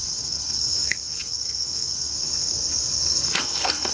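A machete slicing through a free-standing, water-filled plastic bottle near the end: a quick slash with a spray of water, which comes out as a clean cut. Under it runs a steady high chorus of crickets, with a single click about a second in.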